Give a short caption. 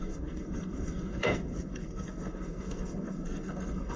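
Scattered light clicks and knocks of a T-handle hex key, screws and the steel platen being fitted onto a belt grinder.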